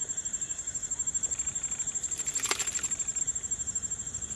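Crickets chirping, a steady, rapidly pulsing high trill. There is one short sharp sound about two and a half seconds in.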